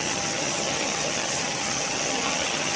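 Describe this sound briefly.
A 12,000-bottle-per-hour pure-water filling line running: a steady, even machine whir with a hiss on top, and no distinct knocks or strokes.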